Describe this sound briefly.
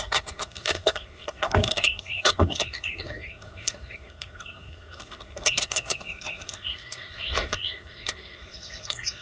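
Irregular light clicks and taps of metal parts as a vintage battery cell tester is handled and its round meter fitted into the steel probe frame. Birds chirp in the background.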